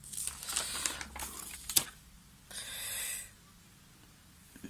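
Rustling and handling noise from the diamond-painting canvas and its covering sheet being moved about, with a sharp click about two seconds in.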